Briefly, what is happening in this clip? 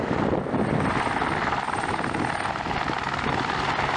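Eurocopter AS350B3 single-turbine helicopter hovering close by: a steady, dense rotor beat with a faint high turbine whine over it.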